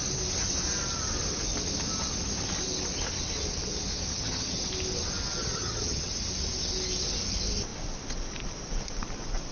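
Cicadas singing in a steady, shrill chorus. About seven and a half seconds in, the sound shifts to a brighter, higher hiss.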